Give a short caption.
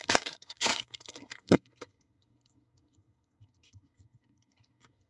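Trading cards being handled and squared up in the hands.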